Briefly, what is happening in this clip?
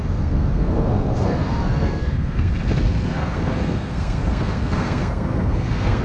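Airflow buffeting the camera microphone during paraglider flight.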